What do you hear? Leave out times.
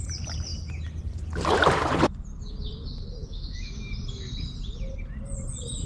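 Songbirds singing a short high phrase over and over.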